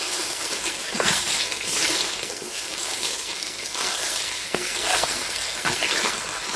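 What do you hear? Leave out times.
Boiled pasta being stirred into hot red sauce in a non-stick frying pan with a spatula.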